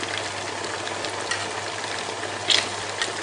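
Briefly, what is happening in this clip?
Red curry paste frying in coconut cream in a pan: a steady sizzle and crackle as the cream is fried until its oil separates.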